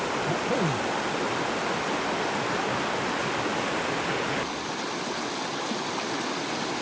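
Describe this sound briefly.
Big Bear Falls in full flow after a night of rain.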